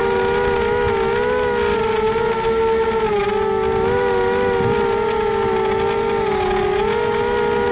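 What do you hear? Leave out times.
A small FPV quadcopter's electric motors and propellers whining in steady flight, as heard from the onboard camera. Several close tones waver slowly up and down with the throttle.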